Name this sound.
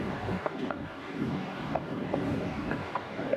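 frying pan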